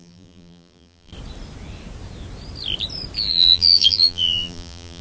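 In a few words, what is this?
songbird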